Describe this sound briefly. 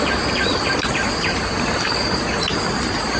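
Steady high-pitched trill of insects.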